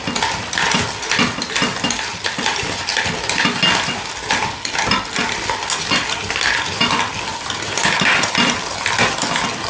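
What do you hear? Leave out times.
Stainless steel hand-cranked food mill being turned: its blade scrapes and clicks against the perforated disc in an uneven run of metallic scraping as it purées roasted green peppers.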